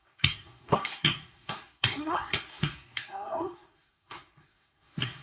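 A woman's voice talking briefly, with several sharp knocks from hands working dough and handling a wooden rolling pin on a worktop.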